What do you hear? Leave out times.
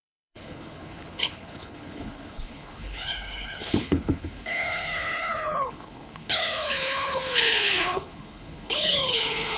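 Ginger-and-white kitten meowing over and over.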